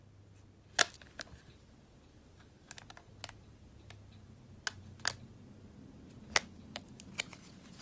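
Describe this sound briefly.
Phone disassembly handling.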